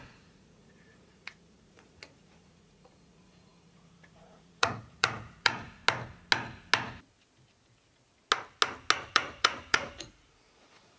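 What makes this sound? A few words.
chisel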